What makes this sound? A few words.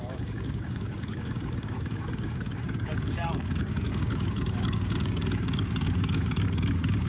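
car engines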